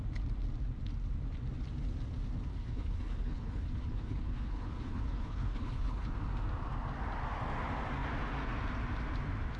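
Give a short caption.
Wind rushing over a bike-mounted GoPro's microphone while cycling, with the rumble and small clicks of bicycle tyres over block paving.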